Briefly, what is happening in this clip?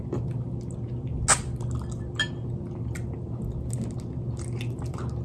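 Close-up chewing and gnawing of tender adobo chicken feet eaten by hand: wet mouth sounds and many small clicks of teeth working skin off the bones.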